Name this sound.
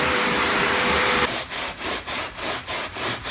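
vacuum cleaner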